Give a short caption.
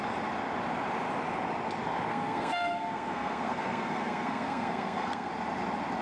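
2007 Pierce Quantum fire engine running as it pulls out of the station on a call.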